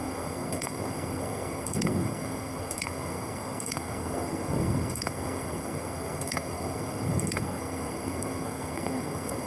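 Computer mouse button clicking, seven sharp single clicks about a second apart, over a faint steady hum.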